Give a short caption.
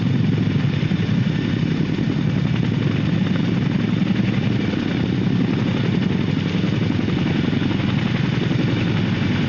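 CH-47 Chinook tandem-rotor helicopters running at close range.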